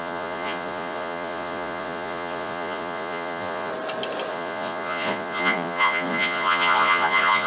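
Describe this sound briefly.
Plastic LEGO Technic gears and beams clicking and rattling in quick clusters as the hand-turned mixer spins its beater in a cup of water.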